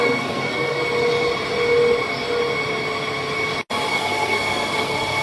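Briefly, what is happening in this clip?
Chili optical color sorter running: a steady mechanical rumble with held whining tones.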